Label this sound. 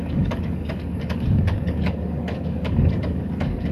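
boat engine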